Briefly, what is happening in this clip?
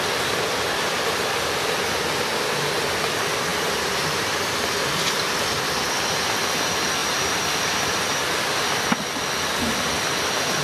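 Steady, loud rushing hiss of a gas burner under the soup pot, with a few soft knocks.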